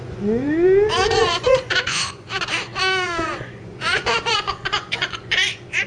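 Baby laughing: a rising squeal about half a second in, then repeated bursts of high-pitched laughter.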